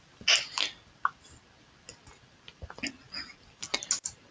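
A few short, faint clicks, two close together about half a second in and a scattered handful near the end, with no speech.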